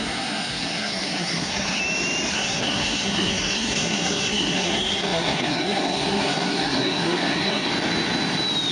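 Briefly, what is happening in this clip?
Twin General Electric J85 turbojets of a T-38 Talon jet trainer running on the ramp, a loud steady jet whine.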